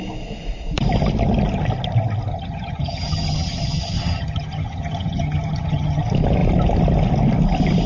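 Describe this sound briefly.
Scuba diver breathing through a regulator underwater: several short hissing inhalations through the demand valve alternate with louder, low bubbling exhalations.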